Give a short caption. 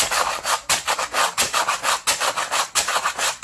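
Sandpaper rubbed rapidly back and forth on a bicycle.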